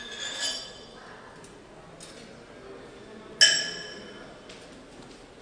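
A bowl struck with a small stick, ringing out with a bright, bell-like tone that fades: a light strike about half a second in, then a much louder strike about three and a half seconds in.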